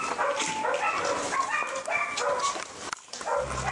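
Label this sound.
puppy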